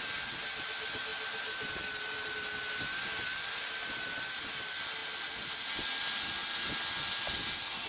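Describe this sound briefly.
Corded electric angle grinder with a sanding disc running continuously against a wooden walking stick: a steady high motor whine over the hiss of the disc abrading the wood.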